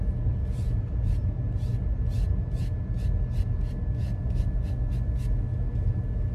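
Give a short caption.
A bristle paintbrush stroking liquid finish onto a turned oak vase: a run of short, quick brush swishes.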